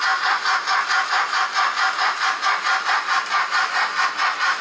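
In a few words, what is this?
model steam locomotive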